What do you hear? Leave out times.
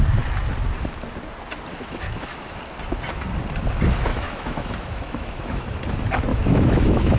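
Wind buffeting the action camera's microphone during a mountain-bike descent, with short knocks and clatter from the Rocky Mountain Slayer and its tyres on the trail.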